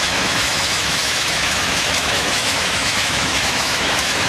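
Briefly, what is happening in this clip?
Freight train of loaded rail tank wagons rolling slowly past, its wheels running steadily over the rails with no break in the sound.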